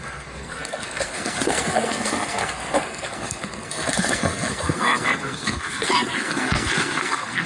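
Dogs wrestling and splashing in shallow muddy water, with irregular splashes and a few short dog yips.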